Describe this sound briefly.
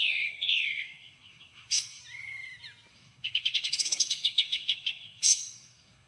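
A caged bulbul.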